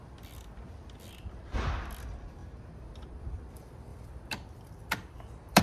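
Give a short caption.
Hand work at the car battery in the engine bay.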